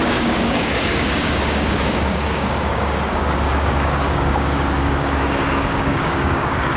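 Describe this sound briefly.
GO Transit bilevel push-pull train passing along the station.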